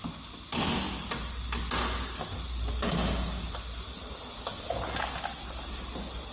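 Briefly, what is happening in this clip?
Sharp knocks and clacks of parts and hands against the bare steel inner shell of a car door with its trim panel removed, about five irregular ones, each with a short ring.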